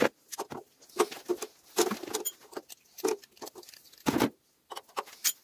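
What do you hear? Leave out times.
Scattered clicks, knocks and rustles of hand tools and copper pipe being handled and set down on top of a boiler.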